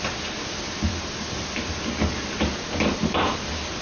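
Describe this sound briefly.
Light metal clicks and small taps from screws and a conduit clamp being fitted and started by hand in the conduit fitting on a transfer switch's steel box. They are scattered and irregular.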